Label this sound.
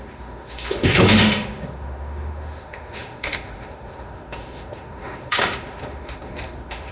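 knocks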